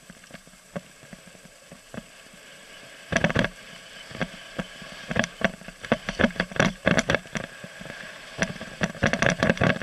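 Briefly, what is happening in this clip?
Mountain bike clattering down a rough dirt trail: dense, irregular knocks and rattles from the bike over bumps and gravel.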